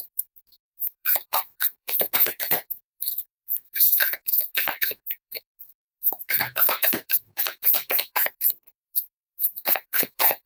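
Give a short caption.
A deck of tarot cards being shuffled by hand.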